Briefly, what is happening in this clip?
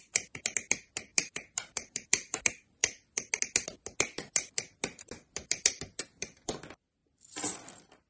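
Plastic model-kit parts being clipped off their runners with hobby nippers and snapped into place.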